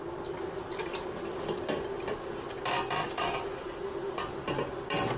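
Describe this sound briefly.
Stainless-steel pots knocking and clanking several times.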